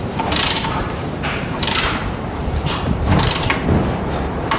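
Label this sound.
ratchet wrench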